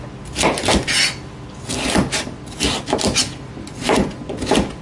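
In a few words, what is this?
knife chopping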